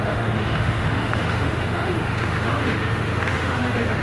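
Distant, unintelligible voices of players calling out across the field, over a steady low hum of outdoor noise.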